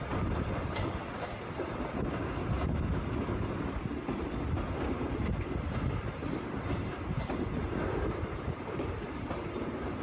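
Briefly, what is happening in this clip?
Korean electric commuter train running through a rail yard, its wheels clicking irregularly over rail joints and points over a steady rumble.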